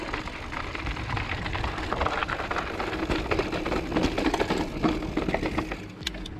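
Mountain bike rolling down a loose gravel and dirt singletrack: tyres crunching over small stones and the bike rattling with many quick, irregular clicks over the bumps.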